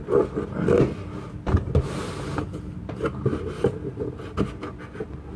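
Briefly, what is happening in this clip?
Scissor blades scraping and snipping along packing tape on a cardboard box, an irregular run of scratches, small clicks and knocks on the cardboard.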